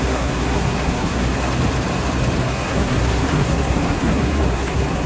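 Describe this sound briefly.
Deutz-Fahr 4080 HTS Topliner combine harvester's diesel engine running steadily with a low, even hum and a faint high whine.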